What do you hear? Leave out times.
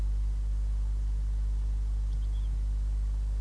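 Steady low hum from a nest-box webcam's audio feed.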